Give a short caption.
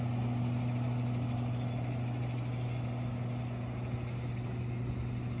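Komatsu PC600LC-8 excavator's diesel engine running with a steady low hum while the machine works its boom and bucket.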